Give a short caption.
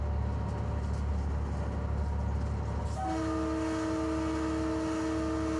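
GMCU-15 diesel-electric locomotive running with a steady low engine drone, heard from the cab.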